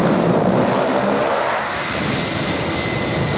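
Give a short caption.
Turbine-converted de Havilland DHC-2 Beaver floatplane's turboprop: a high turbine whine over the propeller's drone.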